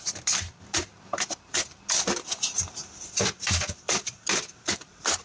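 A tarot deck being shuffled by hand: a run of short, sharp card flicks and slaps, about three or four a second at uneven spacing.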